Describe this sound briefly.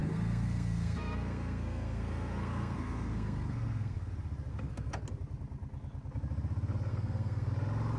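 Red four-wheeler ATV's engine running as it is ridden.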